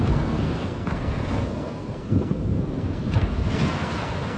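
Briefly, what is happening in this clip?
Ocean waves breaking and washing up a sandy beach.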